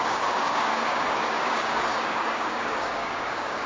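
Steady rushing background noise with no distinct events, strongest in the middle range.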